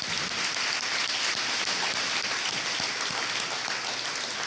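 Audience applauding: many hands clapping in a dense patter that thins and fades out near the end.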